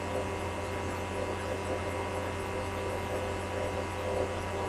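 Steady electrical mains hum with faint hiss, unchanging throughout, with no other distinct sound.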